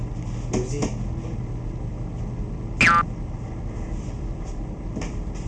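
A short, high-pitched vocal squeal about three seconds in, the loudest sound, over a low steady hum. There are a couple of soft knocks about a second in.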